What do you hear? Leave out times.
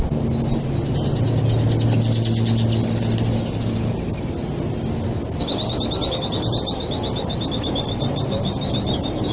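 Wild songbirds calling outdoors.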